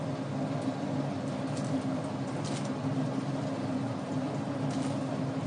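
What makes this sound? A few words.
dough handling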